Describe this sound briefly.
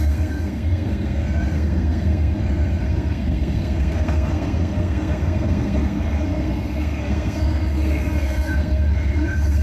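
Freight cars of a heavy mixed freight train rolling past, a loud steady rumble and clatter of wheels on the rails.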